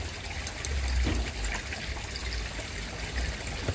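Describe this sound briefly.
Pond water trickling steadily, over a low rumble that rises and falls.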